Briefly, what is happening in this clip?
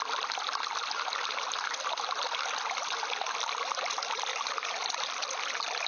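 Shallow stream water flowing and trickling over stones close to the microphone, a steady, unbroken splashing.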